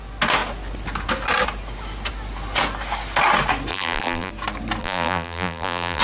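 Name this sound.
paper handling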